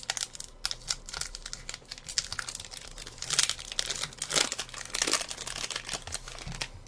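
Plastic-foil wrapper of an Upper Deck hockey card pack crinkling and tearing as it is opened by hand, in irregular crackles that are loudest around three and a half to five and a half seconds in and die down near the end as the cards come out.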